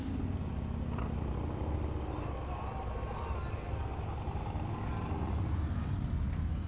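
Motor vehicle engine running steadily, a low hum over outdoor background noise.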